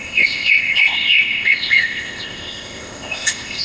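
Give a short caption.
Small birds chirping over and over.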